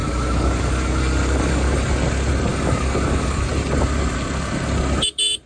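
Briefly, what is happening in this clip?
Motorcycle riding along a road.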